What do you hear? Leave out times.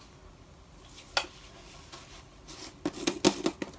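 Kitchen dishes and utensils being handled: intermittent clinks, knocks and rattles of bowls, spoon and containers in about ten short bursts, a few of them sharp clinks.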